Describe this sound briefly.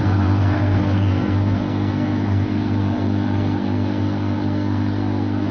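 Steady low electrical hum, even and unchanging, with no distinct sound from the soldering itself.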